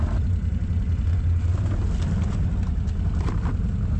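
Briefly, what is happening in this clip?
Can-Am Renegade 1000 XMR ATV's Rotax V-twin engine running steadily at low revs, picked up close on the machine, with scattered knocks and rattles.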